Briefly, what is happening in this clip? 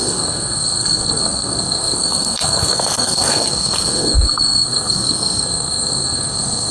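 Insects chirring steadily in a high-pitched, unbroken drone.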